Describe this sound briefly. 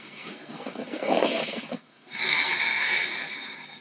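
A woman's deep, audible yoga breathing.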